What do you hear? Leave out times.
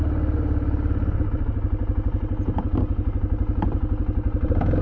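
2006 Arctic Cat 400 ATV's single-cylinder engine running steadily under way.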